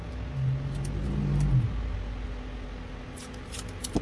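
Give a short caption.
Masking tape and a cut LED strip being handled on a workbench: light clicks and taps.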